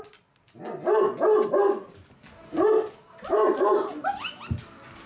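Great Pyrenees barking in quick clusters of two to four barks, with a rising yelp about four seconds in. A few sharp knocks follow near the end.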